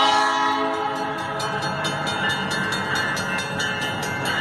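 Locomotive horn of an approaching train sounding, a chord of steady tones that fades away after about a second. Then a railroad crossing bell rings rapidly, about four strikes a second.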